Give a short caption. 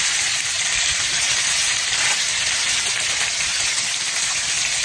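Food sizzling and hissing steadily over an open wood fire, with a few faint ticks. A low wind rumble on the microphone comes and goes.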